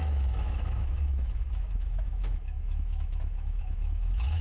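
1978 Chevrolet Corvette C3's 350 small-block V8 idling with a deep exhaust rumble, settling from a rev just as it starts and blipped again near the end.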